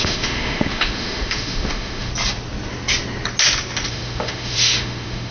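Chalk tapping and scratching on a chalkboard as a wave is drawn: scattered light ticks, with one sharper click about three and a half seconds in, over a faint steady hum.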